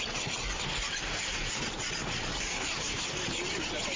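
Ice scraper scraping thick frost off a frozen car windshield in rapid, repeated strokes: a harsh, steady rasping scratch.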